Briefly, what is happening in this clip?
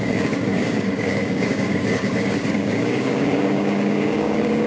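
Loud car engine running.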